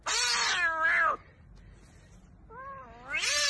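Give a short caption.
Grey kitten meowing: a run of long, drawn-out meows, four in a row, each wavering in pitch, with the last one starting softly and swelling louder.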